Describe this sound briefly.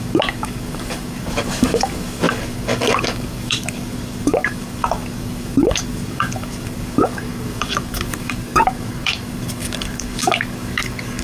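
Thin plastic water bottle handled and squeezed close to the microphone: irregular crinkles, taps and clicks, with a faint steady hum underneath.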